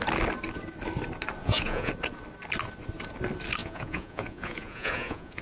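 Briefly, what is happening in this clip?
Close-up eating sounds from a person eating rice and curry by hand: wet chewing and lip smacks with many irregular sharp clicks, along with fingers mixing rice on a plate.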